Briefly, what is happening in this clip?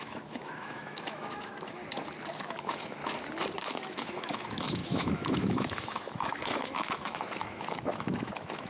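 Hoofbeats of a ridden sorrel Thoroughbred mare trotting and cantering on gravel, a quick run of sharp strikes on the stones that swells as she passes close and fades as she moves away.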